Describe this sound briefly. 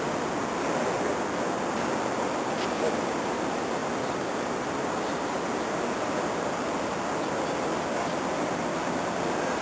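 A steady, even rushing noise with no distinct events, broken only by a couple of faint clicks.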